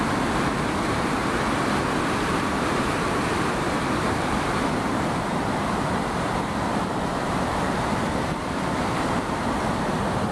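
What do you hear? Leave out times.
Heavy wind noise buffeting the microphone in an Ariel Atom's open cockpit at track speed.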